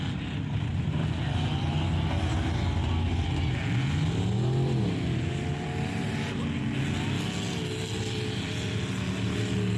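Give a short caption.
Several enduro race trucks' engines running at speed together, the pitch rising and falling as trucks go by.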